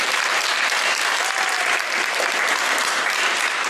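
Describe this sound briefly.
Audience applauding.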